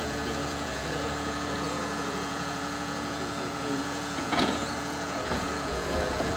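Rottne F15E forwarder's diesel engine running steadily while its hydraulic crane works, with a single clunk about four and a half seconds in.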